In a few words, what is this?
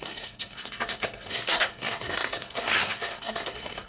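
balloon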